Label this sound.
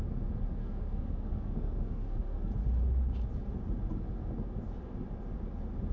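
car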